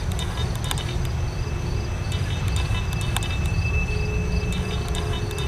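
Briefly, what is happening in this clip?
Freight train of coal hopper cars rolling past: a steady low rumble of wheels on rail, with insects chirping in a rapid pulsing pattern over it.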